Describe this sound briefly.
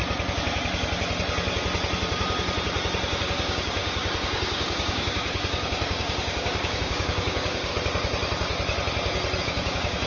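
Sawmill saw running steadily while a squared timber beam is fed through it lengthwise.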